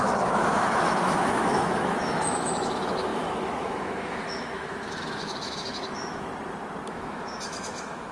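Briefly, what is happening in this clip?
A crow cawing.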